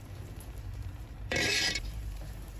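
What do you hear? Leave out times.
A serving spoon scooping and turning cooked chicken pulao rice in a metal pot.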